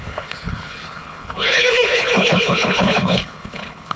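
A horse whinnying: one long call of about two seconds, starting about one and a half seconds in, its pitch quavering rapidly and dropping at the end. A few faint knocks come before it.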